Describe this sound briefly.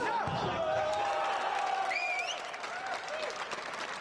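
Futsal players shouting across an indoor court, with the ball's kicks and bounces and players' footfalls echoing off the sports-hall floor and walls.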